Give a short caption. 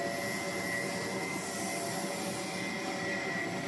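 Pet food extrusion line machinery running.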